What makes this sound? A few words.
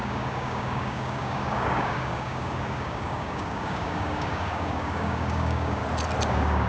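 traffic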